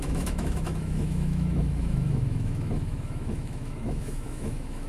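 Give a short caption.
Street traffic on a rainy road: a motor vehicle engine passes.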